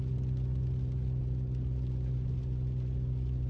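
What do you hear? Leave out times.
A car's engine and tyre noise droning steadily, heard inside the cabin while driving.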